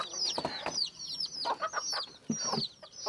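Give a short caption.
Farmyard poultry calling.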